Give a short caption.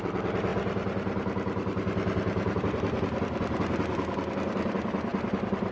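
Loud, steady, rapid rattling drone with a low hum underneath, from a malfunctioning arcade shooting gallery.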